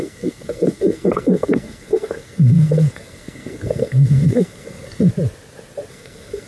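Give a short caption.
Muffled underwater sloshing and bubbling gurgles picked up by a submerged camera, in irregular bursts.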